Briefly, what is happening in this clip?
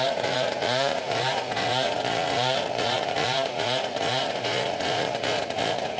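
Stihl chainsaw running, its engine pitch wavering quickly up and down.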